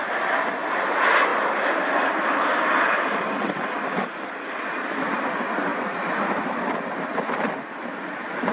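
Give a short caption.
Jet airliner's turbofan engines at takeoff thrust: a steady roar.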